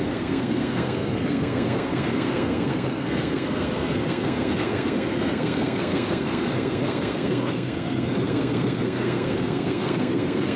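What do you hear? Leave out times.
Freight train of container flat wagons rolling past along the track: a steady rumble with wheels clattering over the rail joints and brief high wheel squeals.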